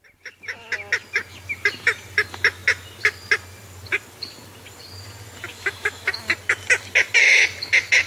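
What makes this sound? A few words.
heron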